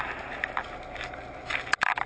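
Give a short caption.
Underwater sound picked up by a GoPro in its waterproof housing.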